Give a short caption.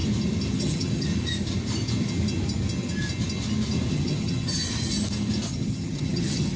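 Coal train's loaded open-top cars rolling steadily past, a continuous rumble of wheels on rails with clickety-clack from the rail joints.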